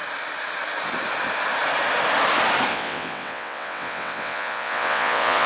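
Tyres of passing cars hissing through the wet glaze on a road coated by freezing rain: two swells of spray noise as vehicles go by, the first peaking about two and a half seconds in and the second near the end, where it cuts off suddenly.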